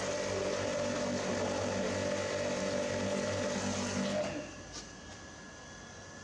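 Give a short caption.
StarQ W3 electric pressure washer's 1800 W induction motor and pump running steadily with the hiss of the water spray.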